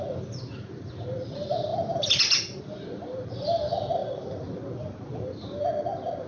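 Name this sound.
dove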